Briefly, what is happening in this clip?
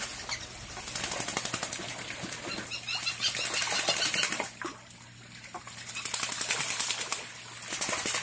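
Ducks bathing, beating their wings on the water and splashing in rapid bursts.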